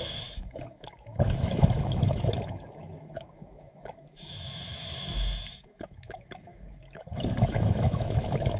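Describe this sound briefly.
A scuba diver breathing through a regulator underwater.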